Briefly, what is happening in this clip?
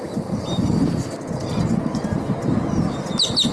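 Songbird calls outdoors over a low background rumble.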